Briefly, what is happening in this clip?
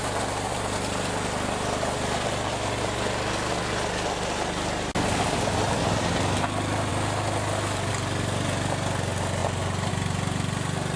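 ATV (quad bike) engine running at low speed.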